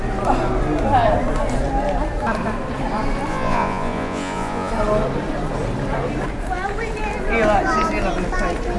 Gloucester Quays Shopping Centre, Gloucester, UK - Real Time Walk in a Shopping Centre.
A real time wander through the cavernous interior of a modern covered shopping centre. This place is never really busy and individual sounds are easily recognised and the ambient sounds change rapidly. Recoded with a MixPre 3 and 2 x Bayer Lavaliers
South West England, England, United Kingdom